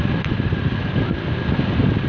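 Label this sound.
fan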